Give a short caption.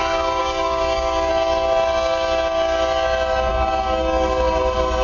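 Diesel locomotive's air horn held in one long, steady chord as the train approaches the grade crossing, sounding its warning.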